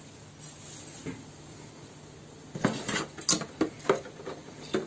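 Glass Christmas ball ornament being handled: a quiet start, then about halfway in an irregular run of light clicks and taps as the ball and its hanger are fiddled with.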